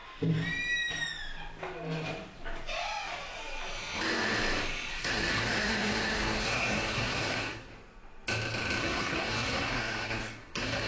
Inside Castelo de Vide Sinagog museum, creeking doors of a sculpture. Recorded with a AT4025 into a SD mixpre6.